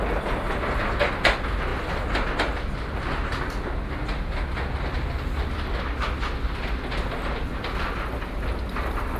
淡水區, New Taipei City - Bicycle
Riding bikes on the wooden floor, MRT trains
Please turn up the volume a little. Binaural recordings, Sony PCM D100+ Soundman OKM II
New Taipei City, Danshui District, 竿蓁林, April 2014